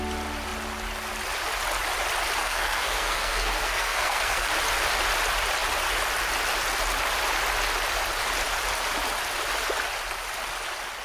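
A steady rush of sea water, waves washing, that fades out near the end.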